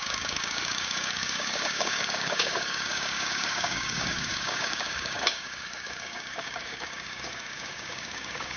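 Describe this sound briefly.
A single-cylinder 1-inch-scale Minnie live-steam traction engine running under load, its exhaust beating quickly and steadily over a hiss of steam, while it hauls an air compressor on a small wheeled trolley that rumbles over block paving.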